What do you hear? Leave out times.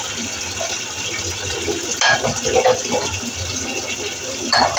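Hand-washing dishes at a sink: tap water running and splashing while plastic basins, cups and metal utensils clink and knock against each other.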